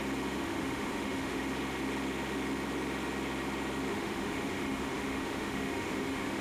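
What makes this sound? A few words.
tractor engine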